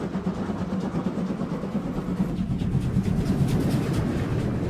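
Steam locomotives working hard past at speed: a loud, dense rumble of running gear and steam, with the exhaust's quick rhythmic chuffs coming through strongly in the second half.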